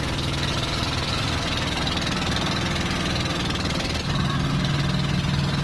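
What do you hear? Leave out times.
Small single-cylinder diesel inboard engines of an outrigger boat running steadily under way, a fast, even clatter.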